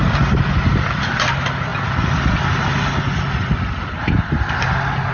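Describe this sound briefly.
Steady engine and road noise heard from inside a truck cab at highway speed.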